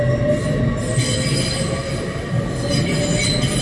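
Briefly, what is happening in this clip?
A train moving along a platform: steel wheels squealing on the rails over a heavy rumble, with a whine that rises in pitch.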